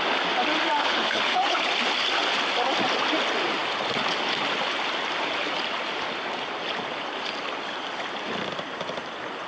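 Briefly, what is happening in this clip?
Rushing water of a shallow river rapid around the canoe, a steady hiss of fast water over rocks.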